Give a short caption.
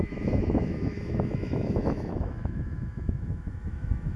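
Engine of a Phoenix Decathlon .46 radio-controlled model airplane running in flight, a faint buzz heard under heavy, gusty wind rumble on the microphone.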